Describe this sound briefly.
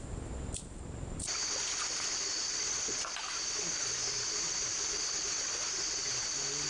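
Creek water flowing and trickling steadily under a high, even hiss.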